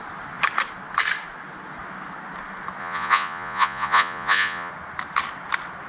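ST-23 non-blowback gas airsoft pistol being handled and turned over, its parts giving about ten sharp clicks at irregular intervals.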